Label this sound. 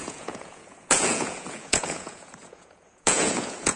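fireworks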